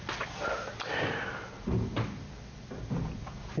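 A few light knocks and thuds from a Pilates reformer as a person sits down and shifts their hands and body on it.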